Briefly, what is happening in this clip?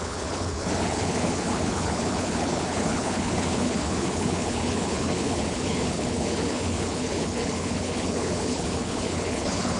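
Tractor-driven maize sheller-thresher running steadily while maize cobs are fed through it and threshed, a continuous loud mechanical din of the threshing drum and belts over the tractor's engine.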